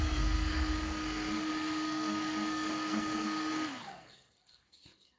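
Black+Decker heat gun running, a steady blowing fan noise with a motor whine. It is switched off about three and a half seconds in and the whine falls in pitch as the fan spins down, leaving near silence with a few faint handling sounds.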